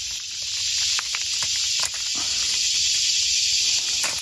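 Steady high-pitched hiss of an insect chorus, with scattered light clicks and rattles from a wire-mesh minnow trap being handled and cut open.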